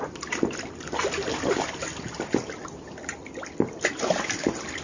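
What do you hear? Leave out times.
Water splashing and sloshing in a small inflatable pool as a child moves in it.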